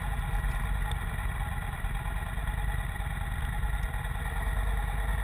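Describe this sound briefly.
Motorcycle engine running through a ride at low town speed, with a heavy low rumble of wind and road noise on the microphone.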